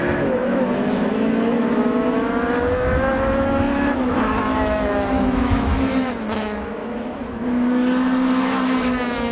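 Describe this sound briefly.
Several vintage small-engined sedan race cars at full throttle.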